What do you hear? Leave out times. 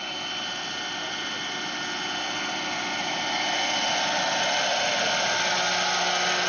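Large electric RC model helicopter with a four-blade main rotor, driven by an Align 850MX brushless motor, flying past: steady motor and gear tones over rotor noise.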